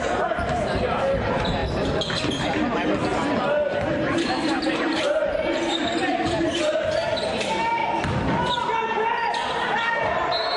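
Basketball dribbled on a hardwood gym floor during a game, repeated bounces echoing in the large gymnasium, with voices of players and spectators mixed in.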